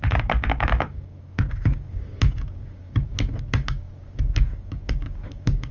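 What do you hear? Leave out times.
Epomaker RT100 mechanical keyboard being typed on.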